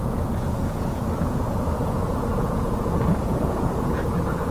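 Scania 124L 420's straight-six diesel engine running steadily at low revs, heard from inside the cab.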